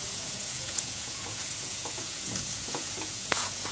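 Onions and tomatoes sizzling in oil in a kadai as a spatula stirs them, with scrapes and short clicks of the spatula against the pan, the sharpest about three and a half seconds in.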